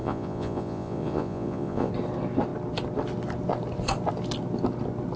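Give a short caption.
Close-miked chewing of raw live small octopus (sannakji): irregular wet clicks and smacks of the mouth, over a faint steady hum.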